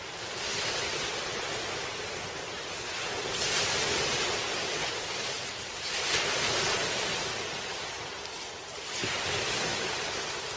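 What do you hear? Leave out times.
Sea surf breaking and washing up a pebble beach.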